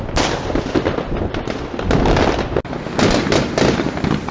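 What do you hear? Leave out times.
Fireworks going off.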